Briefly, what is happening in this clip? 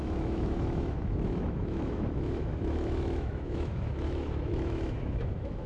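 Pit bike engine running under throttle on a dirt track, with wind rushing over the microphone.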